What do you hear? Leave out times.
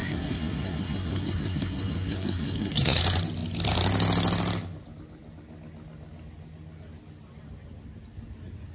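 A customized 1941 Ford's engine rumbling steadily at low speed.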